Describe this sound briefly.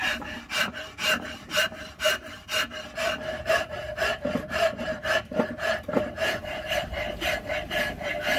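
Hand saw cutting through a curly redwood axe-handle blank with quick, even strokes. After a short quieter pause, a hand file rasps back and forth along the wood in steady strokes, with a pitched ring under them.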